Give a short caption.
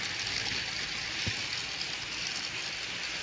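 A long string of plastic toy train wagons rolling past on plastic track behind a Rail King toy locomotive: a steady rattling clatter of many small wheels.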